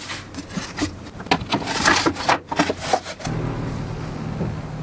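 Several light knocks, taps and scrapes of wooden workpieces being handled. About three and a half seconds in they give way to a steady low hum.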